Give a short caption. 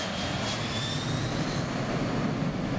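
Jet noise from the four turbofan engines of a Boeing C-17 Globemaster III flying low on approach.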